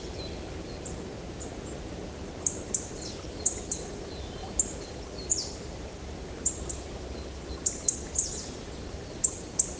Unnamed Road, Champsecret, France - Quiet Andaine forest
Peaceful place into the heart of the forest.
ORTF
DR 100 MK3
LOM Usi Pro.